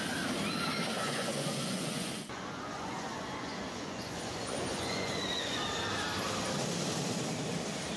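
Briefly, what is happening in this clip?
Steel roller coaster trains rumbling along the track close by.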